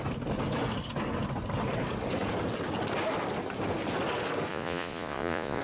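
Steady rumble and tyre noise of a car driving across a steel suspension bridge, heard from inside the car.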